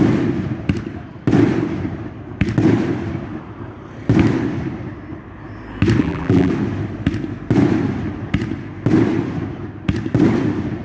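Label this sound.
fireworks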